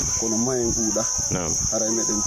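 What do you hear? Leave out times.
A steady, unbroken high-pitched chorus of insects trilling, with a man talking over it almost without pause.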